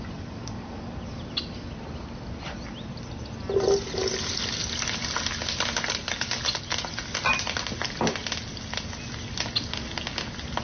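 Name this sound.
frying food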